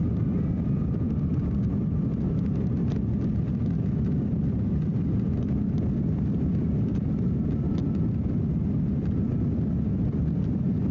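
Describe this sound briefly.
Cabin noise of an Airbus A330-300 with Rolls-Royce Trent 700 engines taxiing. A steady low rumble from the engines at taxi power and the rolling airframe, with a faint steady engine whine above it.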